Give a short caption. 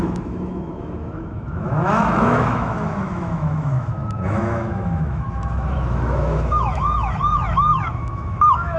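Off-road race vehicles' engines revving up and back down as they pass one after another.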